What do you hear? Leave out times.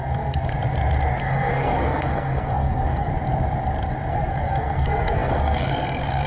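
A bicycle ridden along a road, heard from a GoPro mounted on it: a steady rumble of tyres and wind with many small clicks and rattles.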